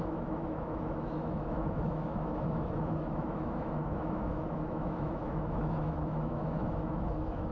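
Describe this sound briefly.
Steady wind rush and rolling tyre hum from riding a bicycle on pavement at an even pace.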